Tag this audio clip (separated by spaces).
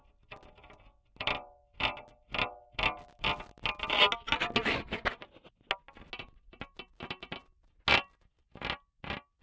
contact-mic guitar noise scrape